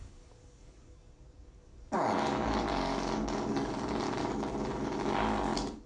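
A long, loud fart that starts suddenly about two seconds in with a falling pitch, then holds a steady raspy buzz for about four seconds before cutting off.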